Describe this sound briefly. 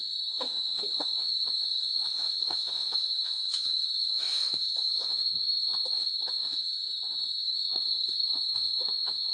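Insects chirring in a steady high-pitched drone, with close-up chewing noises of a person eating: many small clicks and wet mouth sounds.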